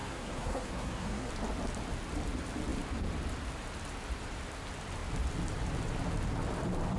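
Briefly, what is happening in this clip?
Thunderstorm: steady rain falling with thunder rumbling low.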